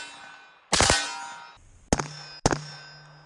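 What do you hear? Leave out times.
Suppressed 5.56 AR-15 with a 10.5-inch barrel fired about fifteen times at an unhurried pace.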